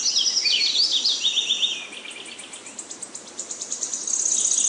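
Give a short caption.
Songbirds singing.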